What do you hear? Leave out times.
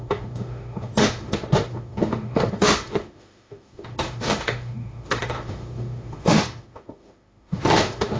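Rummaging through a hard-shell guitar case's accessory compartment: an irregular run of sharp clicks and knocks from small hard objects being moved about, with a couple of short pauses.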